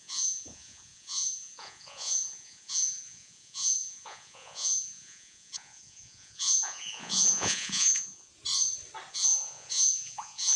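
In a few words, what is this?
animal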